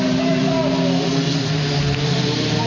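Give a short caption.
Several autocross race cars' engines revving, their pitch climbing and dropping repeatedly through gear changes and throttle lifts as the cars lap a dirt track.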